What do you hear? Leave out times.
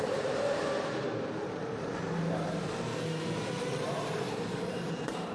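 Formula Renault 3.5 single-seaters' Zytek V8 engines running as the cars drive one after another down the pit lane, a fairly steady engine note that shifts a little in pitch.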